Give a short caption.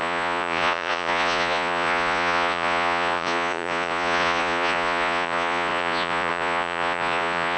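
A blue tit at a wire suet-ball feeder.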